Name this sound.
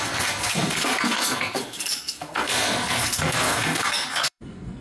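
smashing, marmot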